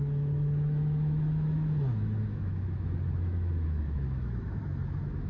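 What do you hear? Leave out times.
Turbocharged Nissan Sentra SE-R four-cylinder engine, heard from inside the cabin, pulling away from a stop.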